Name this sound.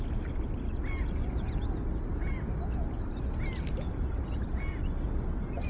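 bird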